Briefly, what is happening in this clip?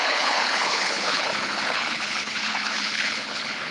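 Peugeot 205 rally car driving hard on a wet gravel track: engine revving and tyres churning gravel and splashing through puddles.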